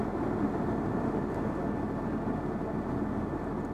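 Armored military vehicle's engine running steadily, a low even hum heard from inside its gun turret.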